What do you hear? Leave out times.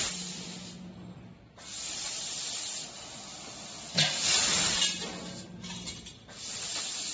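Fiber laser tube cutting machine cutting a rectangular tube.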